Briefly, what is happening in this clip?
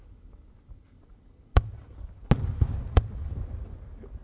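Aerial firework shells bursting overhead: about eight sharp booms at uneven intervals, each trailing off in a low rolling rumble.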